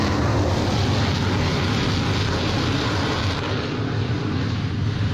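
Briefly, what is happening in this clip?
F/A-18 fighter's jet engines running loud on the carrier deck just after an arrested landing.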